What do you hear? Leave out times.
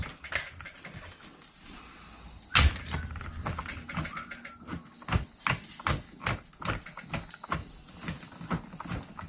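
Irregular clicks and metallic knocks of hand work on a small bicycle wheel's freewheel hub, with several sharper knocks spread through.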